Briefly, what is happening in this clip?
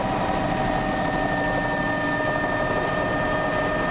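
Helicopter engine and rotor noise heard from inside the cabin as it comes down to land.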